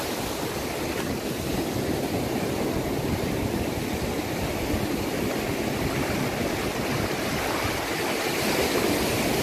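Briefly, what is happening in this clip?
Ocean surf breaking and washing up the sand.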